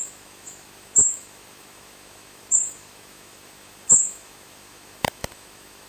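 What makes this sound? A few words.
nestling bird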